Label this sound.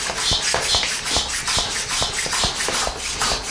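bicycle pump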